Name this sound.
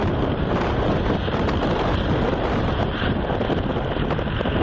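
car horn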